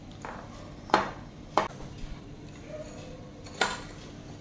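Metal spoon clinking against glass dessert bowls while crushed biscuit crumbs are scooped and layered: a few sharp clinks spread over several seconds.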